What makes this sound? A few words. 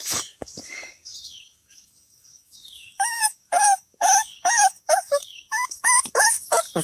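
puppy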